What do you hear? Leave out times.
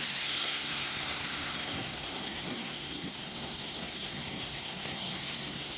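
Steam locomotive hissing steadily as steam escapes, a loud even rush with no exhaust beats.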